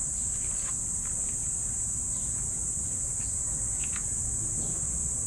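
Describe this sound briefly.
Steady, high-pitched drone of an insect chorus, with a few faint short chirps or clicks.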